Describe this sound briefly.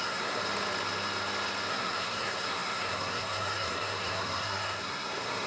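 Milling machine running steadily, its cutter taking a side cut along a metal block with the spindle set to about 1000 rpm.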